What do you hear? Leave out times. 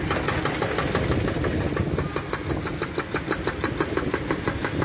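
Hydraulic breaker hammer on a Doosan DX140W wheeled excavator pounding the road surface in a rapid, even series of blows, with the excavator's diesel engine running underneath.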